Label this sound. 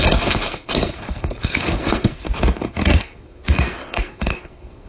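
paper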